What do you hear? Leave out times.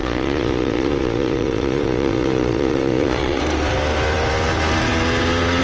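Vintage Hodaka two-stroke motorcycle engine running under way, heard from the rider's seat. Its pitch climbs repeatedly as it pulls through the gears and drops back at each shift.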